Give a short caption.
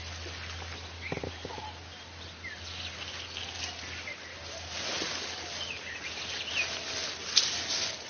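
Forest ambience with birds calling on and off over a low steady hum.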